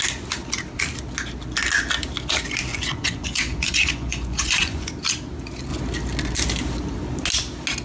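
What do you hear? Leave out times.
Oyster knife scraping and prying at brittle-shelled Virginia Eastern Shore oysters: a run of irregular sharp clicks, cracks and short scrapes of knife on shell and shell chipping.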